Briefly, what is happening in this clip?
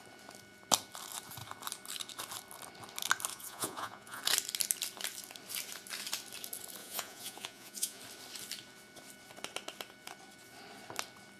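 Kinder Surprise egg's foil wrapper crinkling and tearing as it is peeled, with many small clicks.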